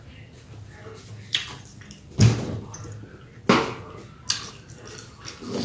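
Close-up wet mouth sounds of someone chewing a mouthful of sandwich, with four short sharp smacks about a second apart.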